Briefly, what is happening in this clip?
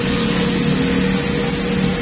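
Steady low rumble with a constant mid-pitched hum running through it, unchanging throughout.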